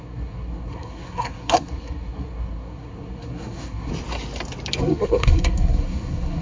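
A few clicks and a light jangle of car keys, then about five seconds in the Honda Civic's engine starts and settles into a steady idle.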